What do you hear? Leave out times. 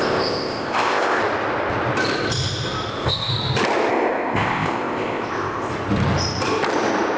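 Squash rally.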